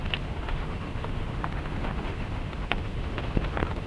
Landgoed Denk en Werk, Spankeren, Netherlands - Anthill in Bockhorsterbos
Anthill recorded with two hydrophones.